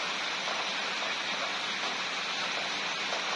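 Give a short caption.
Steady rain, an even hiss with fine scattered drop ticks.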